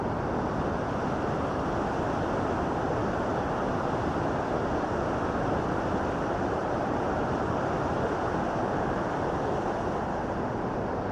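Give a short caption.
Bow River rushing through the rapids leading to Bow Falls: a steady, unbroken noise of fast water.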